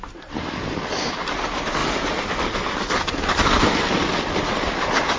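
Mountain bike rolling along a snowy trail: a steady rough noise of tyres through snow with the bike rattling, getting louder about half a second in.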